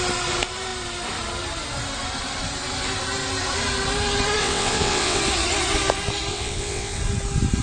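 7-inch FPV quadcopter's brushless motors and propellers whining, the pitch wavering up and down as the throttle changes.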